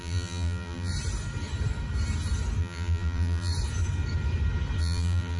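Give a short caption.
Loaded limestone hopper cars of a slow-moving freight train rolling past with a steady low rumble.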